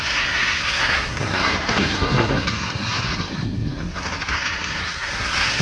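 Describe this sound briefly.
Wind buffeting a GoPro microphone during a fast ski run, with the hiss and scrape of skis on hard, choppy snow swelling with each turn.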